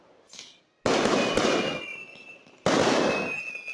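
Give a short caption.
Aerial fireworks display.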